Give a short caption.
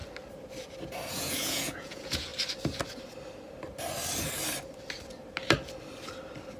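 Marker tip rubbing and scratching on paper as it is drawn around the edge of a round plastic tracer to outline circles.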